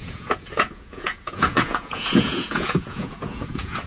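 Handling noise from a telescope tube being turned by hand in its cardboard box: a quick run of light knocks and clicks, then softer rustling and scraping.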